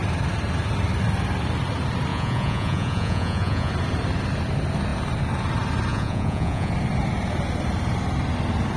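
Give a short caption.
City street traffic: a steady hum of car and truck engines and tyres, with a few vehicles swelling a little louder as they pass.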